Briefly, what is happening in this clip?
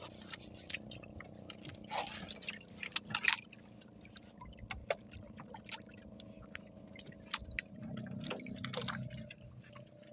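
Water lapping softly against a small wooden outrigger boat, with scattered clicks, rustles and a few sharper knocks as fishing line and a bait hook are handled.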